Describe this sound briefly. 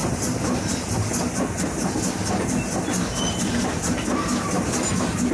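Passenger railroad car rolling along the track, heard from aboard: a fast, steady clatter of wheels on rail over a constant rumble.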